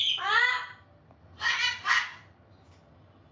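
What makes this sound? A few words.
parrot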